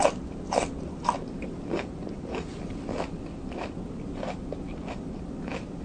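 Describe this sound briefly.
Close-miked chewing of a miso katsu sandwich (breaded, fried pork cutlet in a bun).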